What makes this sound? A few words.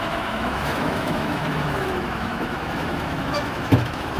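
truck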